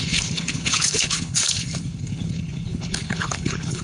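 Dry leaf litter rustling and crackling, loudest in a few crackles between about one and two seconds in, over a steady low rumble.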